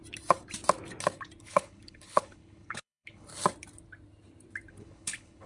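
Chinese cleaver slicing garlic cloves and ginger root on a wooden cutting board: sharp knocks of the blade striking the board, about two to three a second, with a short break just past the middle.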